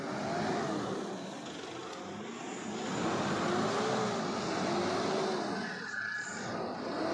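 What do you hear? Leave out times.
Toyota four-wheel-drive pickup's engine revving up and down again and again as it pushes through deep mud, over a steady rushing noise.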